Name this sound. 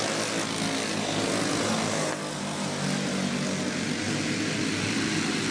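go-kart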